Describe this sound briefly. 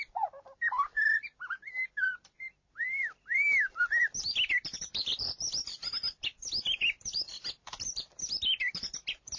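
White-rumped shama (murai batu) singing: an unbroken run of varied, fast whistled phrases that slide up and down in pitch, with dry clicking notes between them.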